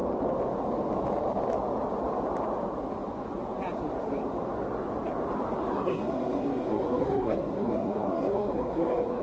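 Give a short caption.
Steady road noise of a moving vehicle, with faint, indistinct voices.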